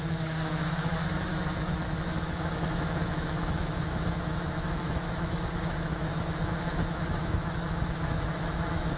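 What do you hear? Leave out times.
XAircraft X650 quadcopter's electric motors and propellers running with a steady, multi-tone hum, heard from the camera mounted on the craft.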